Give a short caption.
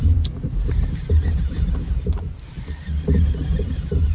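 Uneven low rumble of water and hull noise on a fishing kayak, coming in gusts, with scattered light clicks and knocks as the angler handles his spinning rod and reel.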